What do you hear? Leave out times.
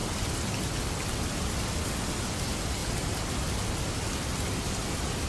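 Steady rain falling.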